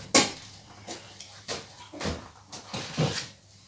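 Handling noise: a man moving about and picking things up, giving several scattered knocks and clunks. The sharpest knock comes about a third of a second in.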